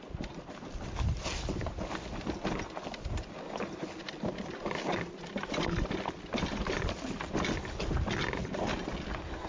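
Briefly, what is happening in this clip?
Bakcou Grizzly electric scooter ridden over rough trail.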